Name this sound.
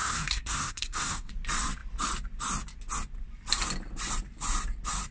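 spray can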